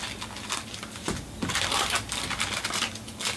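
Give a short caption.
Foil wrappers of trading-card packs crinkling and tearing as the packs are ripped open and the cards handled, in irregular bursts of crackles and small snaps.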